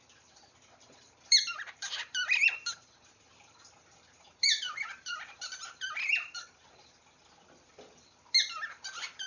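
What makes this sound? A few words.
parrot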